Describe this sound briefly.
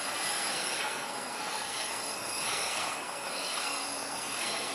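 Radio-controlled model helicopter hovering and turning slow pirouettes: a steady whine of the motor and spinning rotor blades whose pitch slowly drifts up and down.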